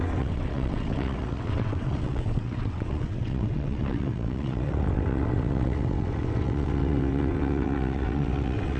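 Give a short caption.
Quad bike engine running steadily under way at speed, its pitch drifting a little as the throttle changes.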